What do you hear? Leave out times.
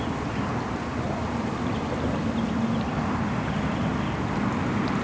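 Steady drone of road traffic on the concrete highway overpass.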